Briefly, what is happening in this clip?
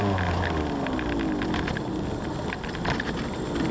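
Yamaha KT100 two-stroke kart engine with a Y-pipe exhaust, heard from onboard, revving up and falling back again and again through the corners.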